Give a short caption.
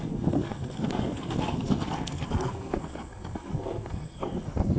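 Hoofbeats of a reining horse loping (cantering) on an arena's sand footing, a steady run of dull thuds with no break.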